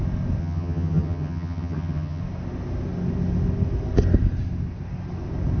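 Steady low hum of running ship's machinery in the engine control room, with a single sharp click about four seconds in as the console telephone handset is handled.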